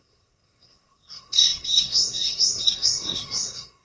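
A songbird singing a quick run of about eight high, repeated chirps, about four a second, starting about one and a half seconds in and lasting a little over two seconds.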